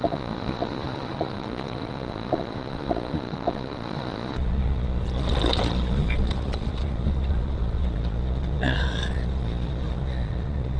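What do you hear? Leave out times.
Open-air ambience from a kayak on a river.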